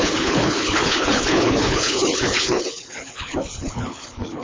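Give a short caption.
Electric motorbike lithium battery pack in thermal runaway, burning with a loud, steady rush of venting flame.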